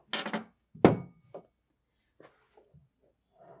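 Handling noise from the parts of a laser rotary attachment: a brief scrape, then a sharp clunk about a second in, followed by a few faint knocks as the small roller support piece is picked up and moved.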